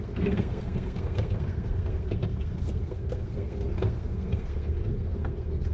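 Cabin noise inside a moving bus: steady engine and road rumble with frequent small rattles and clicks as it drives over a rough, unsealed road.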